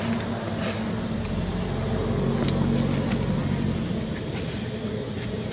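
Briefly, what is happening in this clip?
Insect chorus in the surrounding forest: a steady, high-pitched buzz that does not let up.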